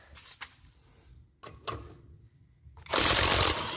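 Impact wrench hammering in one short burst about three seconds in, under a second long, spinning a wheel-lock lug nut off an alloy wheel. A few light metal clicks come before it as the socket is fitted onto the lock.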